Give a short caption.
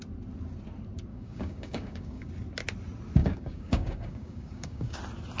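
Scattered sharp clicks and knocks of hand work on HVAC equipment, tools and panel parts being handled, over a steady low hum.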